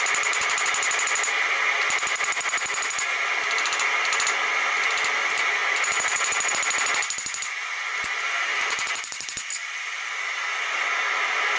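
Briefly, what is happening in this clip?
Hand hammer striking a red-hot steel knife blade on an anvil in a quick, even rhythm, each blow a sharp metallic ring, over a steady loud hiss.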